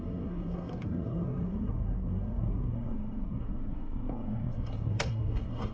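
A low, steady rumble or drone, with a few faint clicks about four and a half seconds in.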